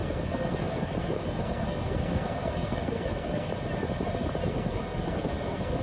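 Steady low engine rumble of a stationary vehicle, heard from inside its cab.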